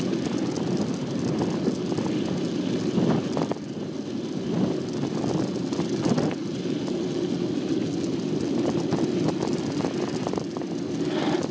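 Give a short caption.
Bicycle riding over a rough trail: a steady rumble of tyres and jolting, with scattered knocks and rattles from bumps.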